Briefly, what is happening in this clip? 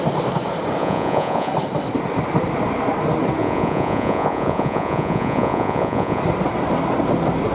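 Freight train's wagons rolling steadily past on the line, a long continuous rumble of wheels on rail with occasional sharp clicks over the rail joints.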